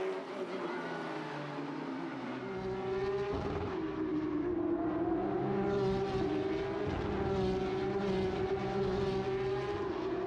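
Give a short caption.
Race car engines at speed, several cars passing one after another, their pitch rising and falling as they rev and shift.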